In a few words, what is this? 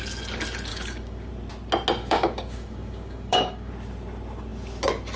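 liquid pouring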